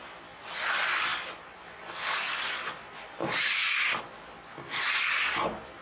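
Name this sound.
cloth rubbing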